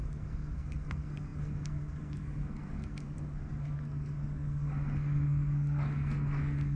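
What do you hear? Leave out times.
Small clicks, knocks and rustles of handling in a small jon boat, over a steady low hum.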